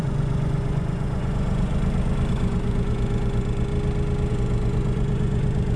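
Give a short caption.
Komatsu WA20-2E wheel loader's 1,200 cc three-cylinder diesel (3D78AE) idling steadily, heard from inside the cab.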